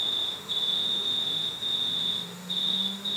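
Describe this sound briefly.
A cricket chirping in long, high trills broken by short gaps.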